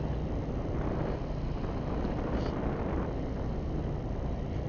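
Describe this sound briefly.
Motorcycle engine running steadily under way, with wind and road noise rushing over the microphone.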